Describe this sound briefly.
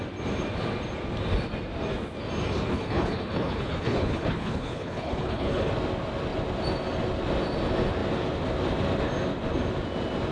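PCC streetcars running on street track.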